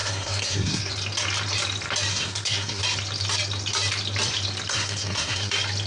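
An egg frying in hot oil in a wok: steady sizzling with fine spattering crackle, and a metal spatula scraping against the pan now and then. A steady low hum runs underneath, and there is one low thump about a second in.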